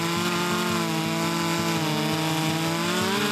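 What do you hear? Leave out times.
Stihl MS 462 two-stroke chainsaw in an Alaskan chainsaw mill, running at full throttle as it rips a slab lengthwise from a maple log.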